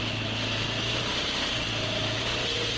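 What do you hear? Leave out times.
Single-cylinder ATV engine running steadily as the quad is ridden along a trail, with a continuous haze of ride noise over it.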